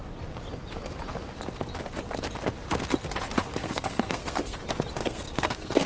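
Hooves of a saddled horse clopping faintly and irregularly as it is led at a walk.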